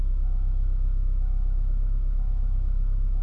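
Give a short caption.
A 1994 Saab 900S's four-cylinder engine idling steadily.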